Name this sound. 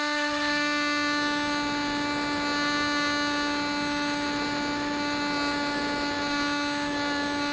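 electric motor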